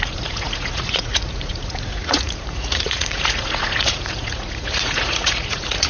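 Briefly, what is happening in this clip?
Hands groping and sloshing through shallow muddy water, with trickling, dripping and about ten small irregular splashes.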